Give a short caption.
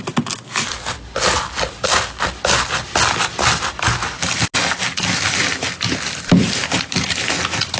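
Slime being squeezed, stretched and pressed by hand: a run of sticky crackles and clicks.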